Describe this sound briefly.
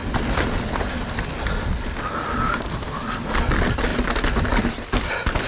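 Mountain bike riding over rough singletrack: tyres rolling on dirt and rock, the bike rattling, and scattered knocks as it crosses a technical section.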